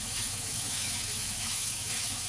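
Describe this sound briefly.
Shredded chicken and spice paste sizzling steadily in a nonstick frying pan as it is stirred with a silicone spatula, with a few faint scrapes of the spatula against the pan.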